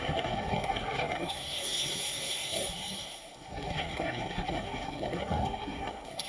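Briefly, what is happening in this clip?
Scuba diver breathing through a regulator underwater: a short hiss of each inhale.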